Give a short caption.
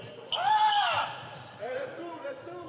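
Basketballs bouncing on a gym court, sharp repeated strikes, with players' voices calling out over them.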